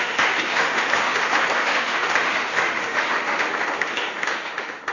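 Audience applauding: dense clapping from many hands that tails off and stops near the end.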